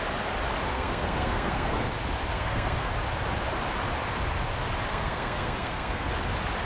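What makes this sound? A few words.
ocean waves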